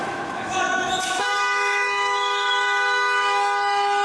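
Gym game horn: after about a second and a half of court noise, a loud, steady, buzzing blast starts suddenly and holds without a break, signalling a stop in play.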